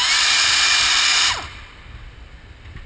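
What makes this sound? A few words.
air ratchet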